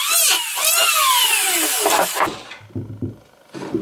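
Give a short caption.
Electric hand planer cutting across a wooden slab in three spells of repeated strokes.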